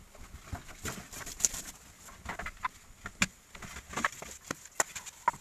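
Irregular scrapes and short taps of a bamboo hand tool digging into packed soil.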